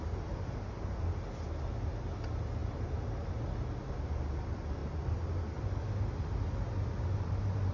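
Steady low road rumble inside a moving car's cabin as it drives through a road tunnel.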